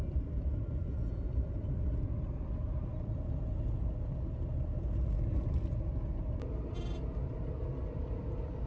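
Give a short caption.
Steady low rumble of a car's engine and tyres on the road, heard from inside the moving car's cabin.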